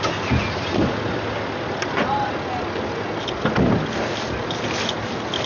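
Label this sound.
car engine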